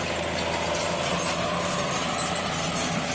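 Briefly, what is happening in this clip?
John Deere 6630 tractor's six-cylinder diesel running steadily under load as it pulls a tine harrow, its engine note shifting up and down as it passes. A few light clinks are heard over it.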